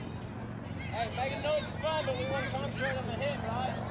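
Indistinct chatter of spectators and young players, several voices talking and calling at once, over a steady low hum.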